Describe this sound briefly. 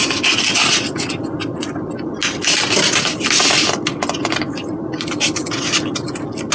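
Foamboard pieces handled and pressed together by hand while hot glue sets: irregular light scratches, rustles and small clicks, over a steady low hum.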